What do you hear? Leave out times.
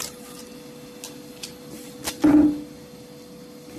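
Wooden rolling pin knocking and rolling on pie dough over parchment paper on a table.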